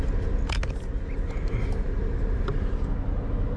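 A sharp plastic click a little under half a second in as the blower motor's wiring connector is pulled apart, with a few faint ticks of handling later. Under it is a steady low mechanical hum.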